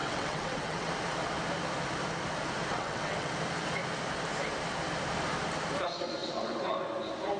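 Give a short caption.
Steam locomotive blowing off steam.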